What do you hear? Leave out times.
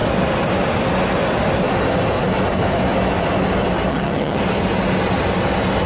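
Steady in-flight cabin noise inside a B-52 bomber's crew compartment: dense engine and airflow noise with a faint steady high tone.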